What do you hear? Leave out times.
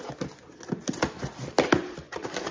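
Knife slitting the packing tape on a cardboard shipping box, a few scattered scrapes and clicks.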